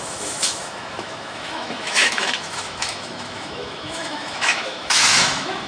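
The fold-up ramp of a scooter carrier rack being lifted, with scattered knocks and clanks and one loud bang about four and a half seconds in that rings briefly.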